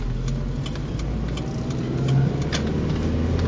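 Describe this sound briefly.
A car driving along a road, heard from inside the moving car: a steady low rumble with many small clicks and rattles over it.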